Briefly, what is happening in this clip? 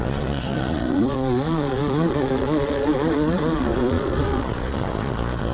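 2024 KTM 300 XC-W's single-cylinder two-stroke engine through an Akrapovic slip-on exhaust, revving up and down continuously as the dirt bike is ridden hard off-road.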